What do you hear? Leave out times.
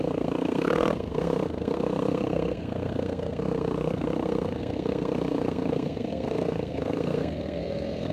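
Motocross dirt bike engine heard close up from a helmet-mounted camera, revving up and down in pitch as the bike rides the dirt track and shifts through its gears.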